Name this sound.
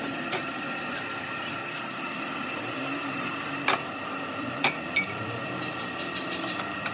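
metal clinks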